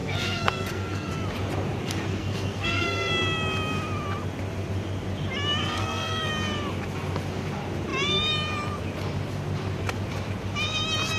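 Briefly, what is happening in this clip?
Black domestic cat meowing repeatedly.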